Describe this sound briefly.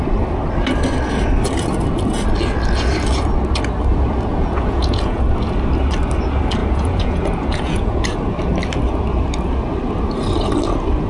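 A person chewing food.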